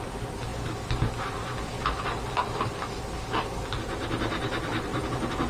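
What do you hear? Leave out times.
A scratch-off calendar square being scratched off.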